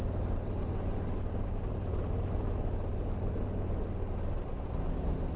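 Harley-Davidson Street Glide Special's V-twin engine running steadily as the bike cruises along a road, mixed with the rush of riding wind.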